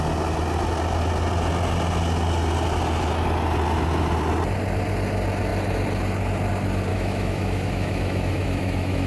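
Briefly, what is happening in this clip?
Tractor engine running steadily under load while it powers a wheat thresher, the engine's low hum mixed with the thresher's machinery noise.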